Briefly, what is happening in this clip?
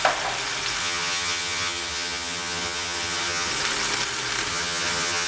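Marinated chicken strips sizzling steadily in a few tablespoons of hot oil in a frying pan, stirred with a spatula.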